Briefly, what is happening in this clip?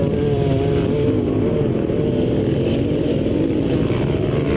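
Dirt bike engine running close by, its pitch wavering.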